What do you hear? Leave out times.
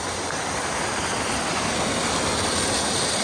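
A small waterfall in a mountain stream rushing down into a pool.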